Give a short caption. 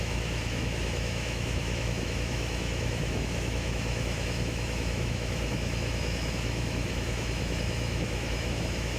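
Steady engine drone of a small motorboat under way, with water rushing along its hull.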